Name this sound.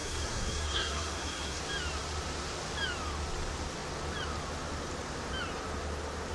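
gull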